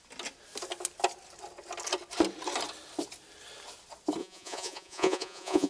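A GM replacement plastic upper intake plenum, with its throttle body attached, being set in place and seated on a 3.8L V6 engine by hand: irregular clicks, taps and knocks of plastic and metal parts, several sharper knocks in the second half.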